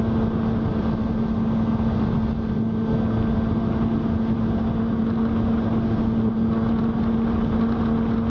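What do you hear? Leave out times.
Brushless electric motor and propeller of an FMS PA-18 1300 mm RC plane running at high throttle, heard close from the cowling as a loud, steady drone.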